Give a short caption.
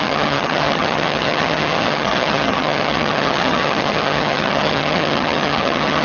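Rushing river: a steady wash of fast, shallow water running over rocks.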